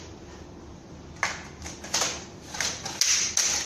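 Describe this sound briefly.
Baby crib parts being handled and fitted together.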